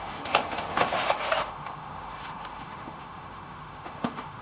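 Cardboard box and plastic packaging being handled: a sharp knock at the start, a quick run of short rustles and scrapes over the next second and a half, then one more small click near the end.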